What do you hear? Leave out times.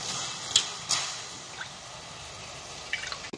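Water in a cooking pot being splashed and dripping as a hand mixes basmati rice into it.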